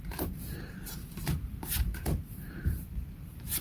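Magic: The Gathering trading cards handled one at a time, slid off the front of a hand-held stack, with about six soft, sharp card clicks spread over the few seconds.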